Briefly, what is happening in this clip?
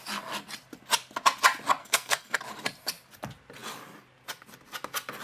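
Hand-pumped sausage-tube sealant gun being worked.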